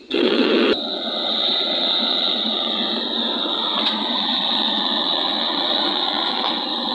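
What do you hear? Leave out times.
Brass pressure blowtorch burning with a steady rushing hiss as its flame singes the hair off a goat carcass.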